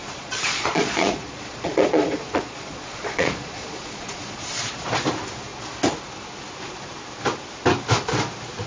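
Kitchen clatter: irregularly spaced knocks and clicks of utensils and containers being handled, some in quick clusters of two or three.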